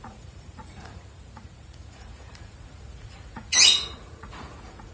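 Rosy-faced lovebird eating seeds from a glass bowl: faint small clicks and crunches of its beak, with one brief, loud, sharp rasp nearly four seconds in.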